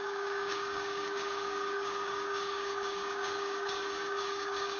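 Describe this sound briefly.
Scattered light clicks and knocks as the wood blank is handled and fitted on the lathe.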